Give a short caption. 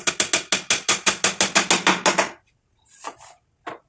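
Claw hammer driving nails into a wooden frame rail.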